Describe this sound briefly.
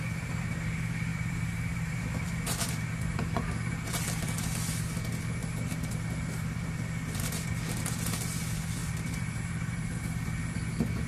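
Small handling sounds at a clay mortar during sauce-making.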